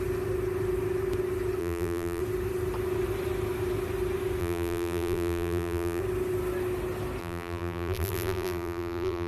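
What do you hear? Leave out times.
Motor ferry's engine running under way: a steady low rumble with a constant hum on top.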